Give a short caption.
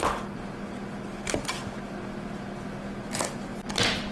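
Kitchen knife chopping on a wooden cutting board: a few light knocks.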